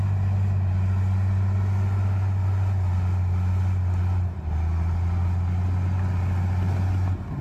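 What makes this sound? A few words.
bulldozer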